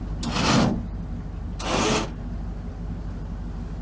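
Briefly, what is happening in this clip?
Boat engine running steadily under way, heard from inside the cabin as a low hum.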